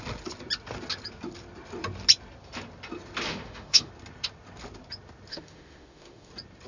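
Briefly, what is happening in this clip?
A mixed aviary flock of finches and waxbills giving short high chirps and squeaks.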